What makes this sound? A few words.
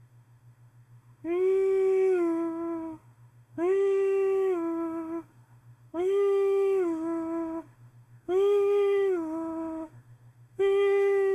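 human voice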